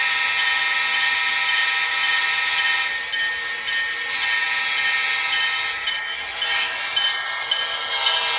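Onboard sound system of an HO scale MTH GP38-2 model diesel locomotive (Proto-Sound 3.0) sounding its diesel air horn: a steady multi-tone chord through the model's small speaker, thin and without bass. It starts abruptly and in the last few seconds breaks into short uneven blasts.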